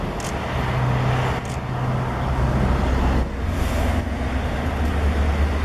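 A motor vehicle's engine running close by, a steady low hum whose pitch drops about three seconds in.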